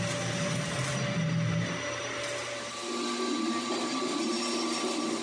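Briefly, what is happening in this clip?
Manual arc (stick) welding on a steel tractor front axle beam: the arc gives a steady crackling hiss.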